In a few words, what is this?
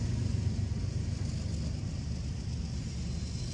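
diesel locomotive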